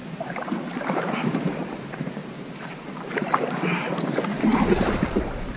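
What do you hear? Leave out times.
Kayak paddles dipping and splashing in creek water in uneven strokes.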